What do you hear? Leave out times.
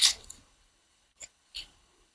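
Close-up eating sounds: chewing, and the clicks and crackle of shell being peeled off boiled half-incubated chicken eggs.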